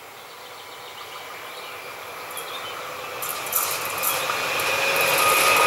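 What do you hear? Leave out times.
Two coupled Pesa Elf 2 electric multiple units approaching on a curve and passing at speed.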